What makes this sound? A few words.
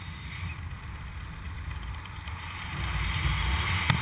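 wind noise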